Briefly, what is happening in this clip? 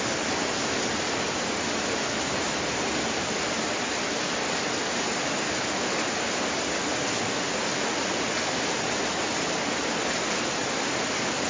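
Rain falling steadily, an even hiss with no thunder.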